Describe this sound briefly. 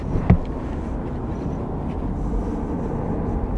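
A windscreen squeegee and plastic bucket being handled: a few sharp knocks and clacks over a steady background hiss.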